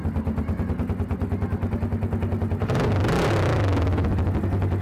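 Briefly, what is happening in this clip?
Keeway RKS motorcycle's single-cylinder four-stroke engine running loud through a shortened exhaust muffler.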